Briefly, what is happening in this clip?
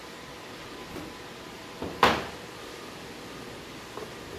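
Stained wooden panels of a slot-together bed being handled and set down on a wooden workbench.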